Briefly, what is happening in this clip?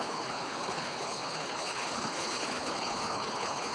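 OO gauge model trains running on the layout.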